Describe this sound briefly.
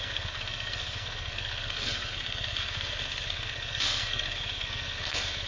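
Ural sidecar motorcycle's flat-twin engine idling steadily.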